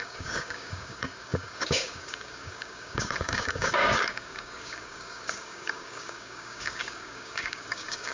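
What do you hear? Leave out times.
Handling noise: scattered light knocks and clicks.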